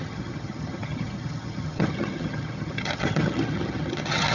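Fireworks bursting overhead: a single bang about two seconds in, two quick bangs just after three seconds, then a short crackle near the end.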